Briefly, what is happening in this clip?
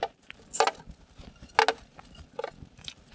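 Lengths of steel rectangular tubing being set down and shifted on a work table: a series of separate knocks.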